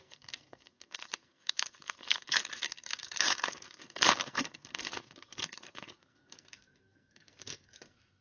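Foil wrapper of a trading-card pack crinkling and tearing as it is opened by hand, most intense around three and a half to four and a half seconds in, then dying down to a few light rustles near the end.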